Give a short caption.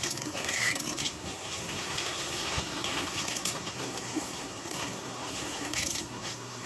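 Vacuum cleaner running over carpet, with a steady hum and small hard debris crackling and rattling as it is sucked up; the clicks are thickest in the first part and the hum steadier later.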